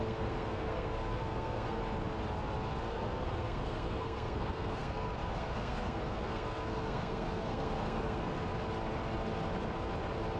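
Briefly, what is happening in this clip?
A vehicle engine running steadily and loud, its pitch shifting slightly a few times.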